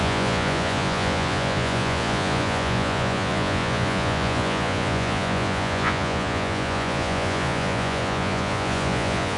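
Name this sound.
ambient noise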